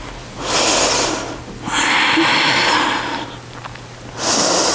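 A woman breathing slowly and audibly while holding a yoga pose: three long breaths in and out, each lasting a second or more, the middle one the longest and loudest.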